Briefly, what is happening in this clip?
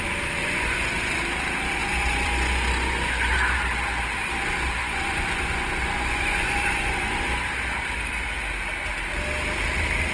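Go-kart engine running hard on track, its pitch rising and falling again and again as the kart accelerates and slows, over a steady low rumble.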